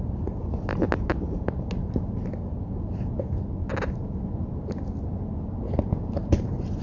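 Light handling noise: a few scattered clicks and taps over faint room tone.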